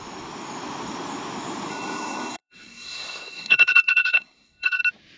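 Jetboil backpacking stove burning with a steady hiss while its water comes up to steam. After a break, a phone's timer alarm goes off: groups of rapid, high beeps on two fixed tones, much louder than the stove.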